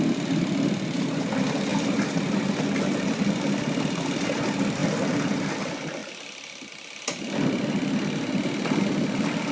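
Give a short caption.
Panda compact portable washing machine running a wash.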